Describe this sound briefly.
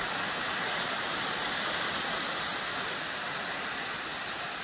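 Florence Falls' twin waterfall rushing: a steady, even roar of falling water heard from the lookout above.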